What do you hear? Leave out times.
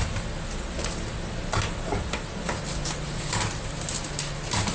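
Irregular light clicks and taps of small hard objects being handled, with about half a dozen sharper ones among fainter ticks.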